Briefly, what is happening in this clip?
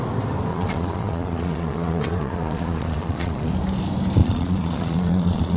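Steady outdoor background noise.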